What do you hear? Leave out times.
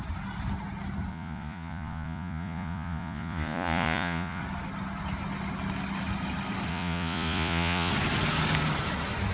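Cars on a road.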